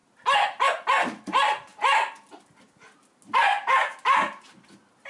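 Small terrier barking in two quick runs: about five sharp barks, then, after a short pause, three more.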